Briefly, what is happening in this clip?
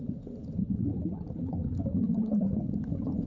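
Scuba diver's regulator breathing underwater.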